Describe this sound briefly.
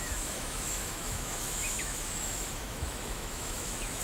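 Savanna ambience: a steady high insect buzz with short, falling bird chirps scattered throughout, over a steady low rumble.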